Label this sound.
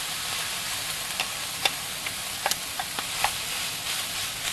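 frying food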